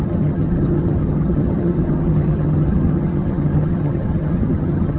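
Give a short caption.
Road vehicle on the move: steady engine and road rumble.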